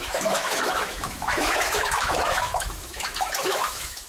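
Boots sloshing and splashing through shallow water on the floor of a mine tunnel, in irregular steps.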